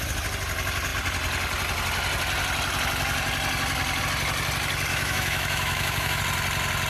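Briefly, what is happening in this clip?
1994 Yamaha YZF750R's inline-four engine idling.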